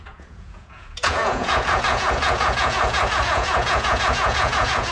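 Mazda Miata's VVT-swapped 1.8-litre four-cylinder engine being cranked over by its starter, starting suddenly about a second in with an even, fast pulsing and stopping near the end. The engine turns over without catching: a first-start attempt on a new RusEFI ECU and trigger-wheel setup that does not fire.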